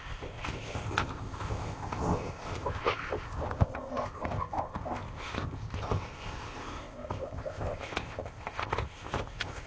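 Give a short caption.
Hens clucking, with scattered clicks and knocks from hand work.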